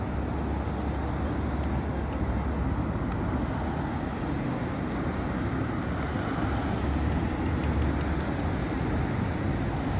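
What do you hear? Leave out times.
Steady road traffic noise: cars running along the street, an even low rumble with a few faint ticks.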